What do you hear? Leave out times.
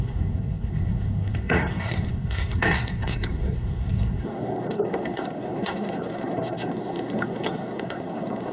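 Hand tools and small steel screws clinking and tapping as the screws of a pump's seal cover are loosened and removed: about a dozen irregular sharp metallic clicks.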